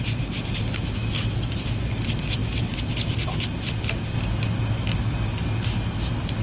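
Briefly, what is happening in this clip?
Foam brush dabbing and rubbing acrylic paint onto a foam collagraph stamp: faint scattered taps and scratches over a steady low hum.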